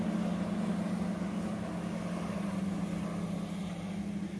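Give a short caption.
A boat motor running steadily, a constant low hum over a noisy wash.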